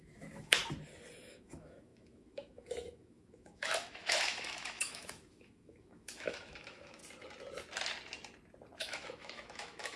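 Ice cubes rattling and clinking in a tumbler as it is tipped up to the mouth to get at the ice, in a series of clicks and short clattering rattles.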